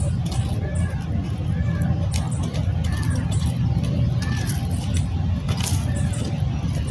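A stick scraping and poking through the ashes of a burnt-out campfire, with scattered light clicks and scrapes. Underneath runs a steady low rumble, and a short high chirp repeats about once a second.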